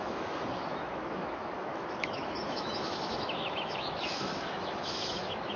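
Small birds chirping and trilling intermittently over a steady outdoor background hiss, with two brief swells of higher hiss in the second half.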